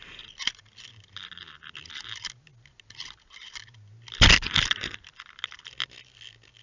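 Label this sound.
underwater camera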